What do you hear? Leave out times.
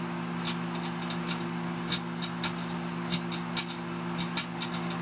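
Microwave oven running with a steady hum.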